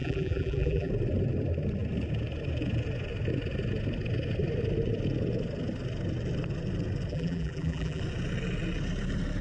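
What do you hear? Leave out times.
Steady underwater rumble of a boat engine's drone mixed with the bubbling exhaust of a diver breathing from a compressor air hose.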